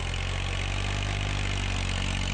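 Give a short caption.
Farm tractor's diesel engine running steadily under load as it pulls a rotary tiller through the soil.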